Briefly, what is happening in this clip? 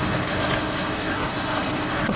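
Scattered small ticks and crackles of flower beetles scrambling over dry leaves and moss, over a steady hiss.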